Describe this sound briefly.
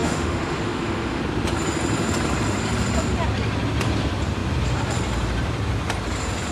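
Street noise of traffic and background voices.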